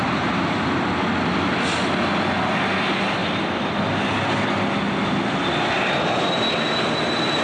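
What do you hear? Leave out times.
MD-80 jet airliner on final approach passing low overhead.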